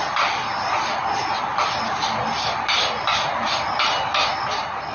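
Spoon scraping and tapping against a glass bowl and a steel mixer-grinder jar as powdered jaggery is tipped in: a series of light clinks spread over a steady hiss.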